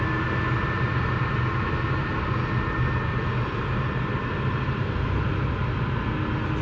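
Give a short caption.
Boeing 747-400F cargo jet's four turbofan engines on its landing run: a steady, loud jet rumble with high whining tones running over it.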